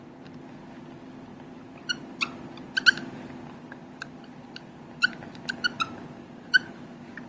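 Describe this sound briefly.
Marker squeaking on a whiteboard while writing: many short, irregular chirps, one per stroke, over a faint steady low hum.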